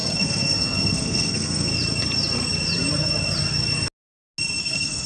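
Steady high-pitched insect drone with short falling chirps repeating every half second or so, over a low rumbling background. The sound cuts out completely for about half a second a little past the middle.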